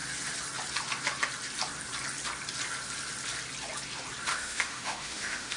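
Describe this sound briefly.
Water spraying steadily from a hose spray nozzle onto a dog's wet coat and spattering into the tub as the shampoo is rinsed out.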